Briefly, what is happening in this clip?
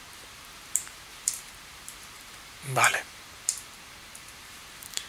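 A few faint, irregularly spaced clicks from a computer keyboard and mouse while code is being edited.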